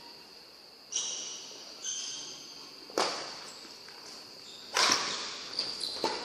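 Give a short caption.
Badminton rally.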